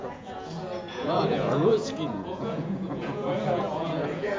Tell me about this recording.
Kebab Restaurant - Strasbourg, Esplanade - Enregistrement Zoom H4N